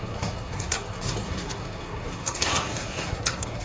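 Small metal spanner clinking and scraping on a nut and bolt as the nut is tightened on a sink's metal mounting ring: irregular sharp clicks with a short scratchy run a bit past halfway, over a steady low hum.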